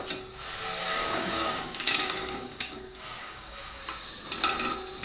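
Hand tools on a bare 5.8L GT500 engine: rubbing and scraping with a few sharp metal clicks as the crankshaft is turned by hand against a piston stop. The degree wheel is being read on the other side of top dead center.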